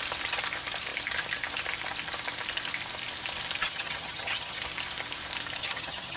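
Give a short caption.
Green banana slices deep-frying in hot oil in a cast-iron skillet: a steady crackling sizzle full of tiny pops.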